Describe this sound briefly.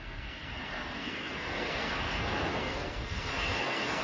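Boeing 737-400's CFM56-3 turbofan engines on a low landing approach.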